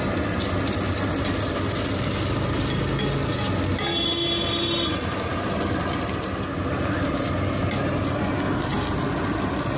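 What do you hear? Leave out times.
Halved boiled eggs sizzling in oil on a flat iron griddle (tawa), with a metal spatula scraping and clicking against the iron.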